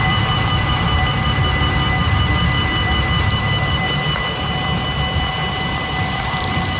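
Dutch railway level-crossing warning bells ringing steadily while the barrier arms lower: the signal that a train is approaching. A low rumble runs underneath.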